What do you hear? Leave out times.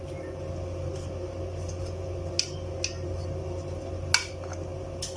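A plastic spoon scooping cooked spinach and dal out of an aluminium pressure cooker, with a few light clicks of the spoon against the pot.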